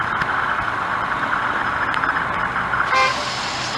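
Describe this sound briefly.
Steady road-traffic noise, a continuous wash of passing vehicles.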